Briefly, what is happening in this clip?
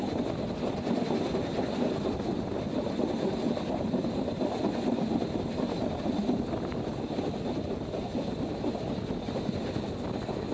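Steady rumble of a 750 mm narrow-gauge train rolling along the track, heard from an open-air carriage.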